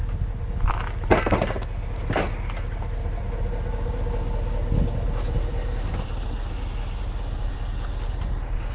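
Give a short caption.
A vehicle engine idling steadily, with now and then the rustle and crinkle of plastic bags being opened and handled.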